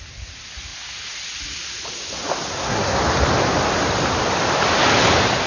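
Small waves breaking on a shingle beach. The rush of surf swells over a few seconds, is loudest near the end, then begins to ease.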